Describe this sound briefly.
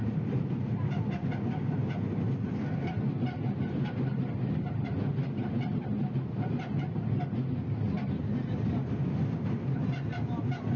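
Park toy train running along its track, heard from on board: a steady, unbroken rumble and rattle of the moving carriages on the rails.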